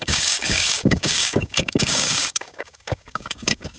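Ratchet undoing the bolts on a steering rack housing, about two seconds of continuous ratcheting, followed by a few separate metallic clicks and knocks as the parts are handled.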